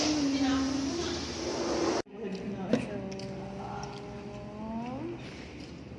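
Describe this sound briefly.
A voice singing long, smoothly gliding held notes.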